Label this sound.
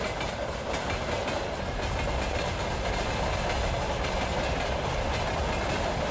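train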